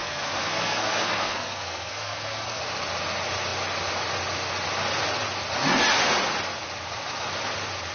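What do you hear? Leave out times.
1963 Dodge Polara's 426 Max Wedge V8 with dual four-barrel carburettors idling.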